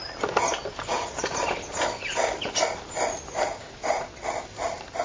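Model garden-railway goods train rolling slowly past, its wagon wheels clicking on the track in a regular rhythm of about three clicks a second.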